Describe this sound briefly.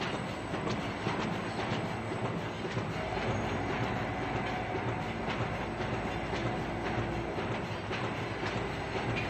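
Roll-fed paper die punching machine running, punching paper cone blanks from a paper roll with a steady, rhythmic mechanical clatter.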